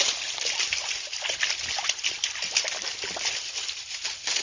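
Dry reed stalks crackling and rustling underfoot as a person stands up and shifts about in a dense dead reed bed. The dense crackle starts suddenly a moment in.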